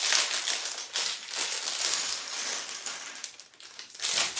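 A clear plastic bag of Lego bricks being rummaged through, crinkling and rustling in a fast stream of small crackles, with a louder crinkle near the end.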